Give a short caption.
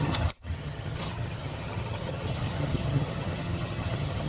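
Jeep Liberty driving through a shallow muddy water crossing: loud splashing and spray hiss over the engine.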